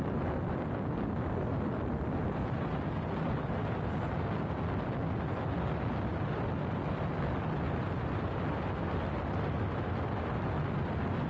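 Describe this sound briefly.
Paramotor engine and propeller running steadily in flight, mixed with wind rushing over the microphone.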